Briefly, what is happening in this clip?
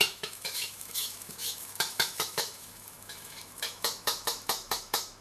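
A steel ladle scraping and knocking against a metal wok in quick, repeated strokes as fried rice is scooped out and dished onto a plate.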